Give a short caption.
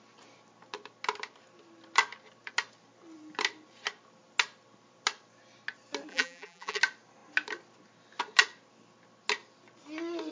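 Plastic blender jar knocking and clicking in sharp, irregular taps as thick, chunky blended food is shaken out of it into foam cups.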